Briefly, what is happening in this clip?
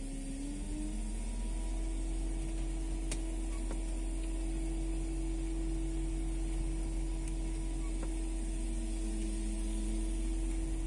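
A fishing boat's engine running steadily.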